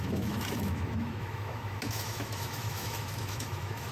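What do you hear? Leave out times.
Hot oil in an electric deep fryer sizzling and crackling steadily as meatballs fry, over a low hum.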